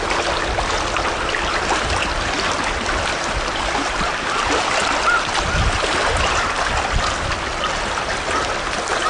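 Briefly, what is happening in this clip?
Steady wash of small waves on the shore of the Saguenay fjord, with gusts of wind buffeting the microphone.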